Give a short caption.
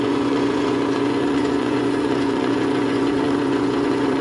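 Electric motor driving a 3D-printed permanent magnet generator through a belt and pulley, the generator shaft turning at about 900 rpm. A steady running hum made of a few fixed tones that never changes in pitch or level.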